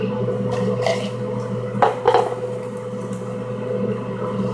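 A cup and paper slips handled as the next slip is drawn: faint rustling, with two sharp knocks about two seconds in, over a steady hum.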